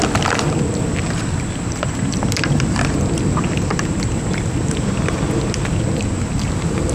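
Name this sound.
plastic bag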